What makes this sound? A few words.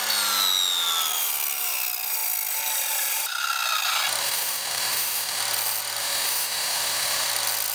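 bench grinder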